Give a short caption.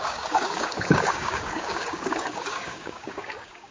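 River water splashing and lapping around a small boat as someone wades alongside, with a couple of soft knocks.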